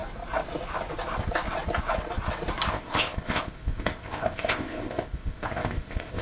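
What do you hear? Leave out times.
Metal spoon scraping and clicking against a foil tray while stirring melted chocolate, in short irregular strokes.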